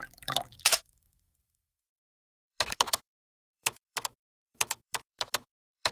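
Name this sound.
water tap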